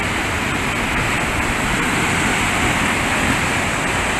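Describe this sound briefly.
Rough ocean surf breaking over rocks and the wall of a seaside pool: a steady, unbroken roar of waves and churning water.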